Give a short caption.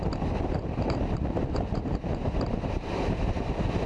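Touring motorcycle cruising at motorway speed: steady wind rush over the microphone mixed with engine and tyre noise, even throughout.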